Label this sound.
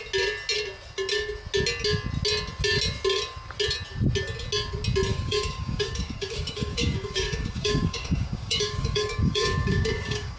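cowbell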